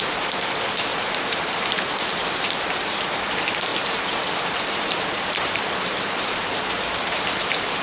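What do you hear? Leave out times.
Steady rain falling on a lawn and stone stepping stones: an even hiss with many individual drops ticking close by, scattered irregularly.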